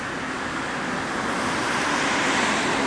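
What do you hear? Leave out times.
A motor vehicle running.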